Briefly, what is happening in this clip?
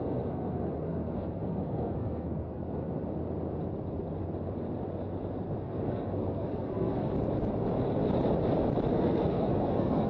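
Wind rushing over the microphone on a moving Honda CB400 Super Bol d'Or motorcycle, with its inline-four engine running underneath.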